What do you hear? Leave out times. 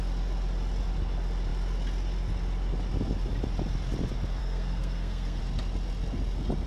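Diesel engine running steadily at a low, even pitch.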